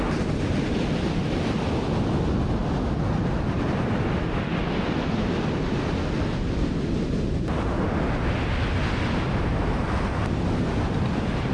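Wind buffeting the microphone over steady surf breaking on a beach, the hiss of the waves swelling twice, near the middle and about two-thirds through.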